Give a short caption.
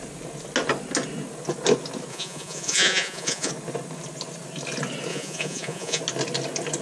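Irregular clicks and light metallic ticks as the pan bolts of a ZF 8-speed automatic transmission are worked out by hand, with old transmission fluid dripping and trickling into a plastic tub.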